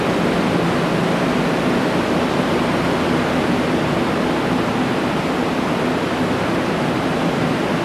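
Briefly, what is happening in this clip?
A steady, even rushing noise with no distinct events, loudest in the low and middle range.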